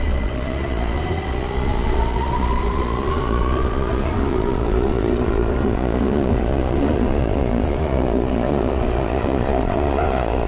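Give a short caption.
Victoria line tube train heard from inside the carriage as it pulls away.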